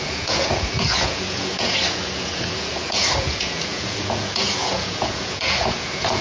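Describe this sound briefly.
Black spatula stirring tortellini in cream sauce in a white nonstick frying pan.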